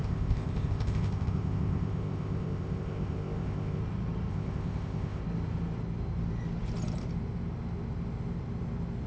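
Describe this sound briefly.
MAN NL 263 low-floor city bus's six-cylinder diesel engine running steadily, heard from aboard the moving bus. The drone holds fairly even throughout, with a few brief clicks or rattles.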